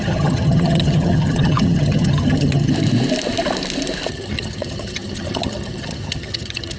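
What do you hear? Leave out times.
Underwater sound of a coral reef.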